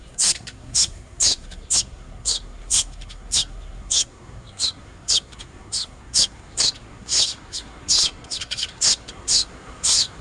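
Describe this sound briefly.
Eurasian tree sparrow fledglings begging to be fed.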